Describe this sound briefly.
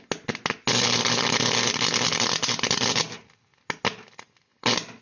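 Electric arcing between two probes on a charred circuit board.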